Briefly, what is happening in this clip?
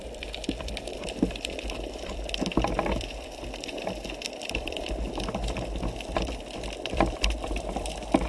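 A camera in its waterproof housing going from open air into the sea.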